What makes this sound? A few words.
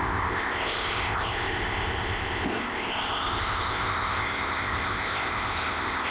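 excavator engine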